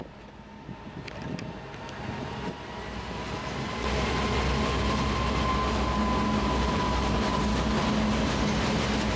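2TE116U two-section diesel-electric locomotive's 16-cylinder diesel engines running as it hauls a freight train of tank wagons past. The rumble builds and turns loud about three and a half seconds in, with a steady whine over it.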